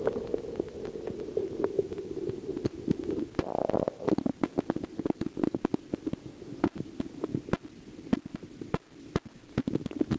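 Sound recorded by a camera held under river water. There is a muffled, steady low rumble of water around the housing, with many sharp, irregular clicks and knocks.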